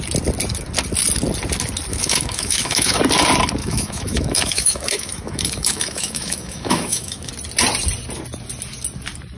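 A bunch of keys jangling and clicking as a key is turned in a door lock, then the door opening, with scattered knocks and clicks. A low steady hum comes in near the end.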